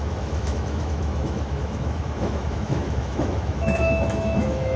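CAF series 7000 electric train running on the rails, heard from the driver's cab as a steady low rumble. Near the end comes a two-note falling tone, a higher note then a lower one.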